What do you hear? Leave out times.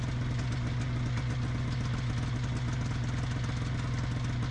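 1979 Scorpion Whip TKX 440 snowmobile's Cuyuna 440 two-stroke engine idling steadily, holding one pitch throughout.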